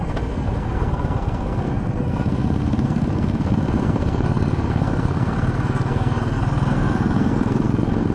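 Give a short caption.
Royal Enfield Classic 350's single-cylinder engine running under way at cruising speed, with wind rushing past.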